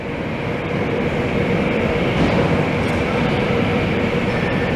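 Twin-engine Airbus narrowbody jet's turbofan engines at taxi power: a steady jet rumble with a constant whine, growing somewhat louder over the first couple of seconds as the aircraft taxis closer.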